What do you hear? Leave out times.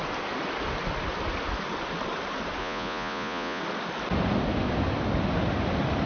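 Fast-flowing river rushing steadily.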